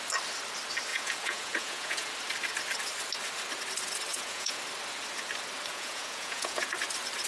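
Scattered, irregular sharp ticks and light patter of loose foundry molding sand as a brush sweeps it off the face of a sand mold around the pattern, over a faint steady hiss.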